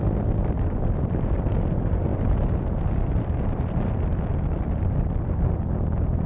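Single-cylinder engine of a TVS Apache RTR 160 4V motorcycle running under way, the bike picking up speed and then easing off, with wind rushing over the handlebar microphone.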